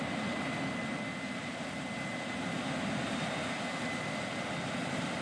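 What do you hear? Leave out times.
Case IH 9240 Axial-Flow combine harvesting corn with a 16-row corn head.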